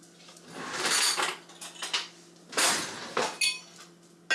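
Kitchen dishes and utensils clattering: several separate knocks and clinks, one with a brief metallic ring, and the loudest near the end.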